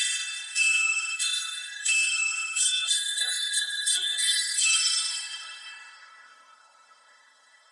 Pl. des Héros, Brebières, France - Brebières - carillon de l'hôtel de ville
Brebières (Pas-de-Calais)
Carillon de l'hôtel de ville (en extérieur sur la façade)
Suite de ritournelles automatisées.
Hauts-de-France, France métropolitaine, France, 8 June 2020, 10:00